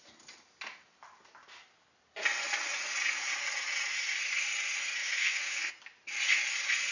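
Electrostatic Magic powder coating gun spraying, with a steady hiss of low-pressure air, about 8 to 10 psi, puffing powder onto a metal part. It is held for about three and a half seconds, stops briefly, then gives a second burst of about a second and a half. A few light handling clicks come before it.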